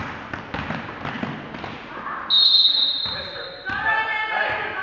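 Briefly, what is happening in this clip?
Basketball game in a large gym: the ball bouncing on the hardwood court amid players' and spectators' voices.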